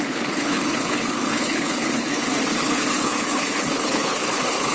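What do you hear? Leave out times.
Horizontal metal-cutting bandsaw running steadily, its blade sawing through a thick-walled steel drill-stem pipe.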